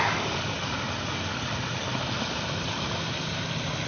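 Steady low background rumble with an even hiss, like distant engines or machinery, with no distinct events.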